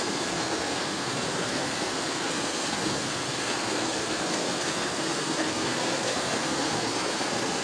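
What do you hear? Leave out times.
Fast-flowing floodwater rushing down a street together with heavy typhoon rain: a steady, unbroken rush of water.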